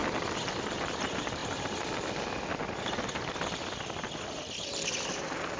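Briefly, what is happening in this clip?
Go-kart engine heard onboard, its pitch rising and falling as the kart speeds up along the straights and eases off for corners.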